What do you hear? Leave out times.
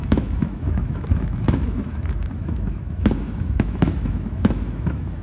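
Aerial fireworks bursting: about ten sharp bangs at uneven intervals over a steady low rumble.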